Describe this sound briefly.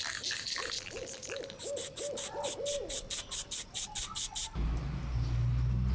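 Aerosol spray-paint can being shaken.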